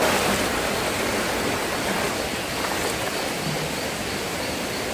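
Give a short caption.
Steady rushing of a flowing stream.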